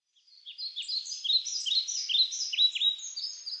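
Birds chirping: a rapid run of short, high chirps that sweep down in pitch, several overlapping, starting about half a second in.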